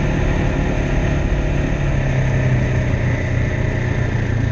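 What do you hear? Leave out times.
2016 Polaris RZR XP 1000's 999 cc parallel-twin engine running steadily at trail-crawling speed.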